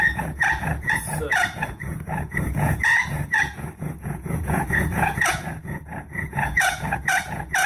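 Bow drill in use: a tamarack spindle driven back and forth by the bow, squeaking and grinding against the hearth board and socket in quick repeated strokes.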